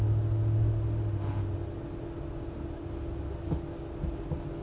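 A steady low hum, with a deeper rumble that fades out about one and a half seconds in and a few faint soft taps.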